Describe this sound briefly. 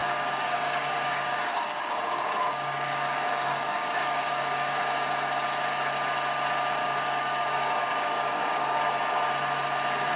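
Holzmann ED750FD metal lathe running steadily at about 500 rpm, with a continuous motor and gear whine.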